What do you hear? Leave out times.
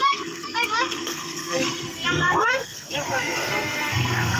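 Mostly children's voices talking.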